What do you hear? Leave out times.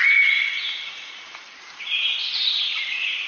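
Songbirds singing.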